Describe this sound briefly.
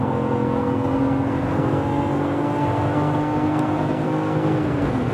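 BMW E36 328i's straight-six engine heard from inside the cabin at racing speed, revs climbing steadily under load.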